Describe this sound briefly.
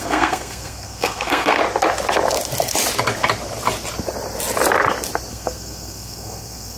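Handling noise around a car wheel and floor jack: scattered clicks, scrapes and cloth rustling in irregular bursts, over a steady faint high hiss.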